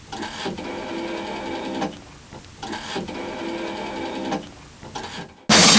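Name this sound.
machine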